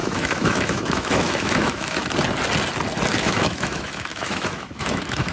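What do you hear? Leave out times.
A large plastic zip bag of chocolate-coated Rice Chex cereal and cashews being shaken and tossed by hand with powdered sugar: the plastic crinkles and the pieces rustle and tumble inside. The sound is continuous.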